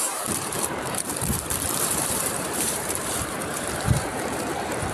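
Shallow seawater on a tidal flat being stirred and splashed by a hand reaching in to pick up shells, over a steady hiss, with a few small clicks and a couple of soft low bumps.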